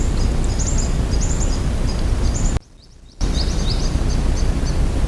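Trail camera's own microphone hiss and low rumble, with a run of short, high chirps several a second. The sound cuts out for about half a second near the middle where two camera clips are joined, and near the end a louder rush of noise comes as the sambar deer's muzzle splashes in the muddy wallow.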